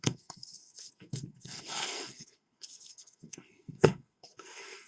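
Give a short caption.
2018 Bowman baseball cards being handled: a stack of cards is flipped through by hand.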